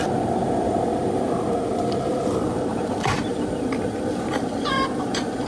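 Hand-digging among weeds with a small hoe: one sharp knock about three seconds in, then a few faint ticks, over a steady low outdoor hum.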